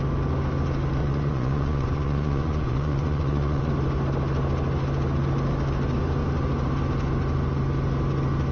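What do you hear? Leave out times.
Helicopter engine and rotor running steadily, heard from inside the cabin as a loud, even low hum.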